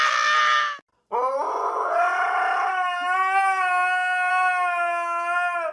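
Dog howling: three long, drawn-out howls at a steady pitch, with short breaks between them. The middle howl lasts about four seconds.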